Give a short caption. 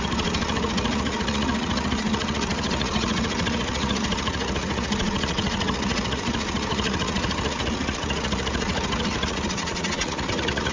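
Farm tractor's diesel engine running as the tractor drives, heard from the driver's seat.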